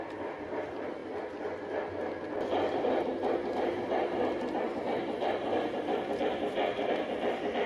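Lionel LIONMASTER Challenger 4-6-6-4 model train running on the track: a steady rolling rumble of wheels and motor with a rhythmic clatter, growing louder about two seconds in as the locomotive comes close.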